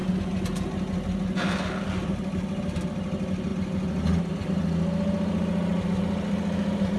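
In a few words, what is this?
truck engine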